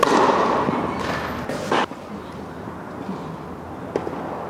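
Tennis balls struck by rackets in an indoor tennis dome: a few sharp, separate hits, each followed by a short echo.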